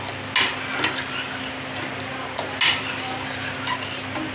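Metal ladle stirring thin custard in a stainless steel saucepan, with two sharp clinks against the pan, about half a second and nearly three seconds in, and a few lighter scrapes and taps, over a steady low hum.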